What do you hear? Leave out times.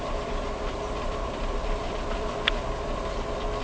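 Steady hum of reef aquarium equipment, pumps running and water circulating, with a couple of faint clicks.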